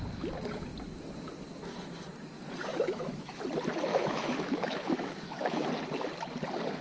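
Shallow seawater sloshing and splashing as someone wades through it, quiet at first and busier from about three seconds in.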